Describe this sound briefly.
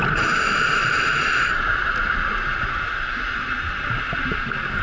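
Scuba diver breathing through a regulator underwater.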